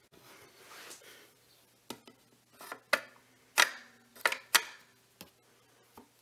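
Webster-Chicago 346 record changer mechanism clicking: about eight sharp, irregular metallic clicks over a faint steady motor hum, the loudest two about halfway through.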